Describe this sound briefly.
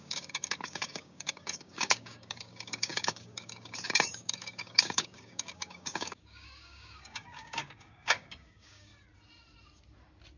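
Metal hand tools clinking and clicking against steel front-suspension parts as a wrench works a bolt on the lower control arm, in quick irregular strokes.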